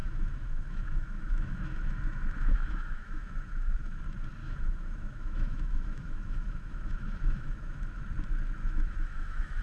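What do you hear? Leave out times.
Steady wind rumble and road noise picked up by a handlebar-mounted camera on a bicycle riding along a street, with no clear individual events.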